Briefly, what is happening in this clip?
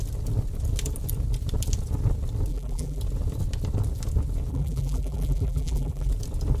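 A steady low rumble with scattered light crackles and ticks, part of a constructed ambient soundscape laid over the pictures.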